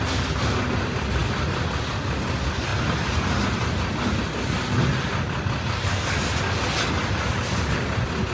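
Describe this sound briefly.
Steady rumble of a CSX freight train's hopper cars rolling past, steel wheels on the rails, with a few faint sharp clicks now and then.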